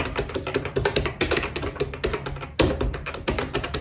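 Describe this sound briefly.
Keys of a Sony BKE-2010 editing keyboard with stock dome switches being typed on fast with both hands: a dense run of short key clacks, broken by brief pauses a few times.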